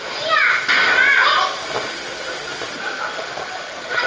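Children's high-pitched excited voices and shouts, with one sharp knock about a second in.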